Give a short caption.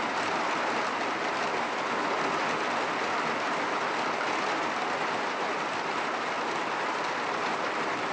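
Heavy cloudburst rain: a steady, loud downpour with no break or change.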